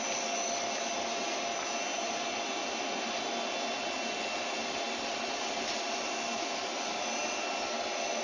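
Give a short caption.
Doosan CNC turning lathe running: a steady whirring machine noise with a high whine over it and a few faint ticks.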